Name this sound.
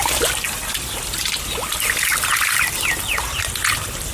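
mud splashing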